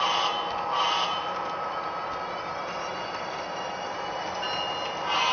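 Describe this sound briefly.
Horn of an HO-scale model diesel locomotive sounding in short blasts.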